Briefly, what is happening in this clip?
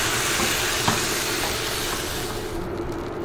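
Sliced white radish stir-frying in a wok, sizzling under a stirring spatula.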